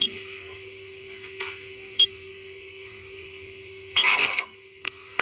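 Key beeps from the control panel of a JUKI LK-1900A bartack sewing machine: three short high beeps about two seconds apart as the keys are pressed, over a steady hum. The third beep comes with a brief, louder mechanical clatter, followed by a couple of small clicks.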